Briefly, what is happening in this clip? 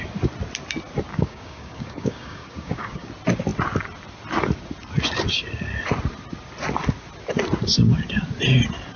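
A man whispering in short bursts, with scattered clicks and knocks from the phone being handled.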